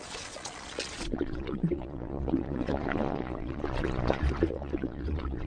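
Water splashing and sloshing as a fishing net full of small swarming fish is hauled up out of a channel. It is faint for the first second or so, then the splashing turns busy and irregular and grows louder.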